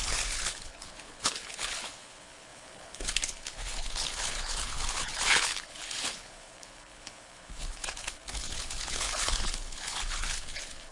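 Crinkly plastic shrink wrap being torn and crumpled off a sealed trading-card hobby box, in three spells of a few seconds each.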